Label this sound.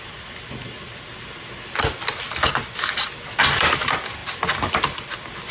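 paper money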